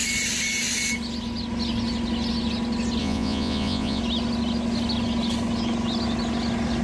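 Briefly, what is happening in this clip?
House sparrows chirping continuously in a bare shrub over the steady hum of an idling bus engine.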